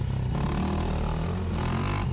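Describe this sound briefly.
Off-road motorcycle engine running hard on a dirt trail, its revs rising and falling as the rider opens and closes the throttle, heard on board together with heavy wind and track noise.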